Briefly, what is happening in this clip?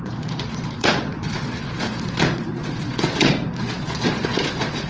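Gold metallic foil gift wrap crinkling as it is picked at and pulled open by hand, with three sharper crackles.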